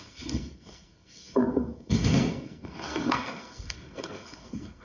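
Light, scattered knocks and taps of unboxing: small cardboard accessory boxes and parts being handled and set down on a countertop, with the packaging moved about.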